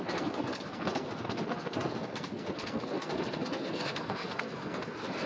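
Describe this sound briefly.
Passenger train running at speed, heard from one of its own coaches with the camera out of the window: a steady rumble of wheels on rails mixed with rushing air.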